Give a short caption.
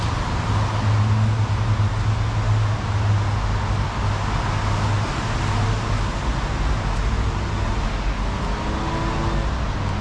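Steady road traffic noise with a heavy low rumble.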